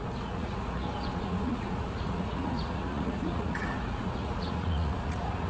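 Background ambience: short, high bird chirps every second or so over a steady hum, with faint distant voices and one brief click about three and a half seconds in.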